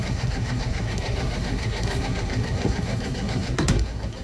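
The sailboat's inboard engine idling steadily with an even pulsing beat, heard from inside the cabin. A single sharp knock sounds near the end.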